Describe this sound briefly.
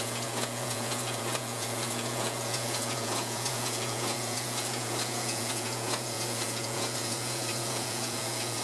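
AM Multi 1450 offset press running with no ink or plates, feeding sheets from the feeder through to the delivery: a steady motor hum under a fast, even mechanical clatter.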